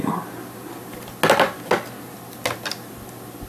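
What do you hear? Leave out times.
Clear plastic packaging being pulled off and handled, crinkling and rustling. A few scattered light clicks come first.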